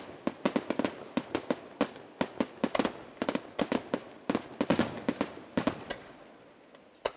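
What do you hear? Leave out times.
Aerial fireworks display.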